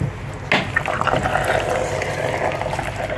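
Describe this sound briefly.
Pot of vegetable soup with leafy greens and fish simmering, a steady bubbling sizzle, with a few sharp clicks scattered through.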